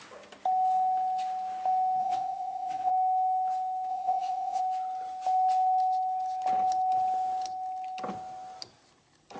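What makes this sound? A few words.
car chime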